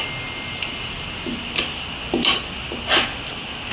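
Carved wooden base pieces of a table screen knocking and clicking lightly against each other as they are fitted together, about half a dozen short knocks at uneven intervals, the sharpest about two and a half seconds in and near the end.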